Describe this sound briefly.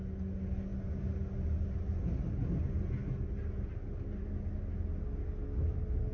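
Kanazawa Seaside Line driverless rubber-tyred guideway train running along its elevated track, heard from inside the car. A steady low rumble runs under a motor whine made of several tones.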